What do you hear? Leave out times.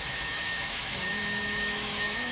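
Dyson hair dryer switched on and running steadily while styling hair: a loud, even rush of air with a thin high whine.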